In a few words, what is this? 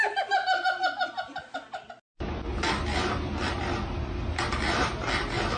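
laughter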